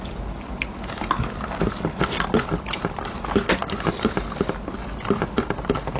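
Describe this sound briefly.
Eating at close range: chewing and mouth sounds mixed with a metal spoon clinking and scraping on ceramic plates, many short sharp clicks throughout.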